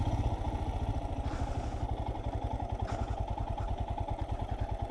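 Royal Enfield Himalayan 411's single-cylinder engine running at low revs, a steady, even low beat.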